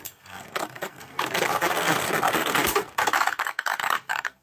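Spriggan Requiem and Revive Phoenix Beyblade tops spinning and clashing in a plastic Beyblade Burst stadium: a dense run of rapid clicking hits and scraping. It grows louder from about one and a half seconds in.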